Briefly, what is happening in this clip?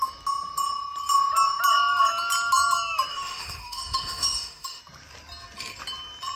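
Many livestock bells clinking and ringing on a flock of sheep and goats.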